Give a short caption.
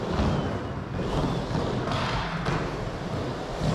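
Skateboard wheels rolling and rumbling steadily around a skate bowl, with thuds and knocks of the board.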